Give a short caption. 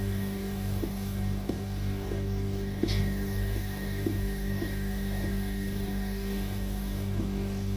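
Steady electrical hum with a pulsing low throb under it, with faint short clicks scattered through it.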